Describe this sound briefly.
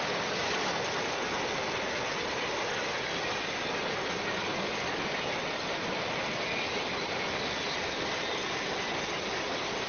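Empty coal hopper cars of a freight train rolling past: a steady, loud din of steel wheels on rail with clickety-clack and a faint high wheel squeal.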